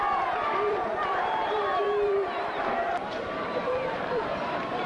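Football stadium crowd cheering and shouting, many voices overlapping at a steady, loud level.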